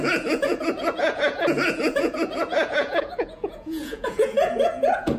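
Two women laughing loudly together, a long fit of rapid laughter that eases off about three and a half seconds in and picks up again briefly before the end.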